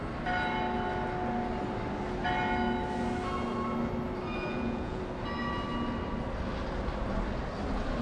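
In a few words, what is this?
bell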